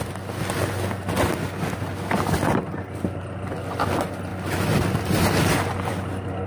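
Black plastic bubble wrap crinkling and rustling as it is pulled off a package by hand, in uneven handling noise with a few sharper crackles.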